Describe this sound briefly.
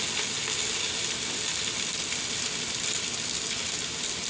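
Potatoes frying in butter and bacon grease in a lidded skillet on a wood cook stove: a steady sizzle.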